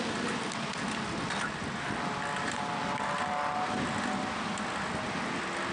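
Riding noise from a bicycle on a paved trail: steady rushing of wind and tyres with a few sharp clicks and rattles. Behind it is a hum of road traffic from the highway beside the trail, and a faint whine for a second or two near the middle.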